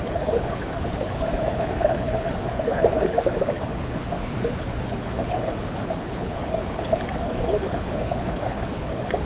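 Muffled underwater sound heard through a camera's waterproof housing: a steady low hum with a wavering murmur of water and a few faint clicks.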